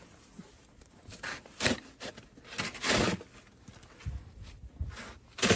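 Plastic snow shovel scraping and scooping packed snow, several separate strokes, the loudest near the end.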